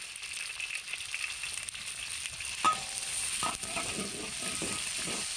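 Chili bean paste frying in hot oil with ginger and onion in a wok, sizzling steadily. From about two and a half seconds in, a metal wok spatula scrapes and clanks against the wok with each stirring stroke.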